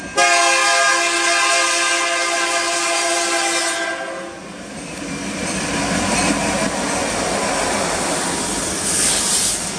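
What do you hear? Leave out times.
EMD SD70ACe freight locomotive air horn sounding a long blast, a short blast and another long blast, the grade-crossing signal. After the last blast the locomotives and double-stack container cars pass close by with a loud, steady rumble of engines and wheels on rail.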